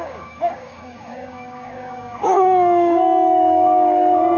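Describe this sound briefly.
Several Samoyeds howling together in long, held notes.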